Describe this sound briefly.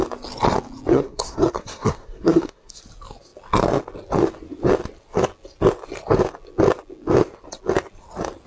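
A person biting and crunching ice close to the microphone: a fast run of sharp cracks and chewing crunches.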